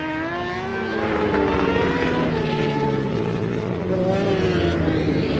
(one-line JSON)
{"title": "Donington Park Circuit, Derby, United Kingdom - British Motorcycle Grand Prix 2004 ... free practice ...", "date": "2004-07-23 09:50:00", "description": "British Motorcycle Grand Prix 2004 ... free practice ... part one ... one point stereo mic to minidisk ...", "latitude": "52.83", "longitude": "-1.38", "altitude": "94", "timezone": "Europe/London"}